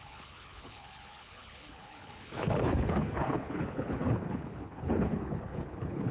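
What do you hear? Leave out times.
Heavy rainstorm.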